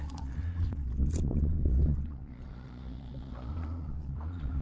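Small waves lapping against a plastic kayak hull while the boat rocks on open water, with wind buffeting the microphone and a steady low hum underneath. The low rumble is strongest in the first two seconds, then eases.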